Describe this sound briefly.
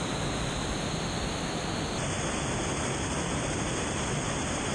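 Steady rush of a big whitewater rapid on a river running very high and full.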